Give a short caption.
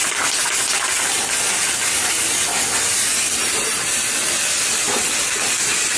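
Aerosol spray-paint cans spraying paint onto metal parts in a long, steady hiss.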